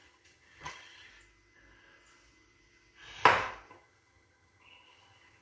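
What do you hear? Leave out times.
Kitchen clatter at a stainless steel stockpot as artichokes are wedged in upright: light knocks and handling sounds.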